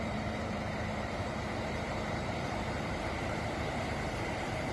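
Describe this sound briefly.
Heavy diesel engines of a heavy-haul truck and modular transporter running steadily at low revs.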